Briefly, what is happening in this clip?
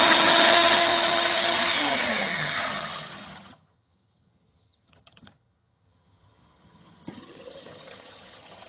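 Countertop blender blending chickpeas and water.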